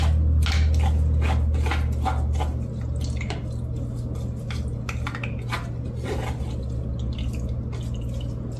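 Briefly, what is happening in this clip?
Wooden spoon scraping and tapping against a fine-mesh metal strainer as blended ginger-lemon pulp is pressed through it, in irregular clicks and wet squishes.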